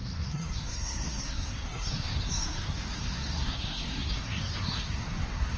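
A steady low rumble of a waterfall's rushing water. Over it a small songbird sings a string of short, fast trills, each phrase on a different high pitch and stepping lower.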